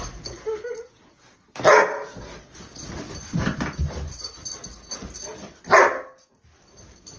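Young golden retriever barking twice, about four seconds apart, with quieter rustling and shuffling between the barks.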